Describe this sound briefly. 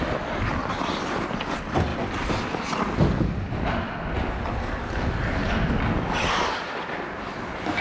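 Ice hockey play: skate blades scraping and carving on the ice continuously, with frequent sharp clacks from sticks and the puck.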